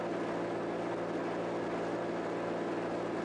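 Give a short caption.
Raptor prototype's turbodiesel aircraft engine running steadily at low power, heard from inside the cockpit while the aircraft sits on its brakes and the oil warms up before a full-power run-up. The engine gives a few steady, unchanging tones over an even rushing noise.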